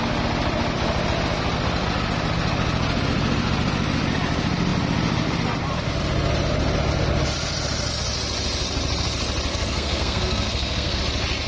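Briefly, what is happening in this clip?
Homemade engine-driven circular saw running steadily.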